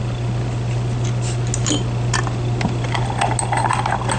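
Small metallic clicks and taps from a Medeco lock cylinder and its pick tools being handled in a bench vise, coming faster and louder over the last second or so.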